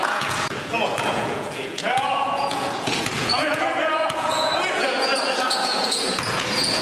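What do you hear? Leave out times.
Basketball bouncing on a gym floor during play, with players' indistinct shouts and calls ringing through a large hall.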